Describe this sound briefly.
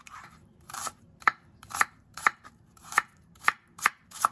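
Kitchen knife slicing a tomato on a wooden chopping board.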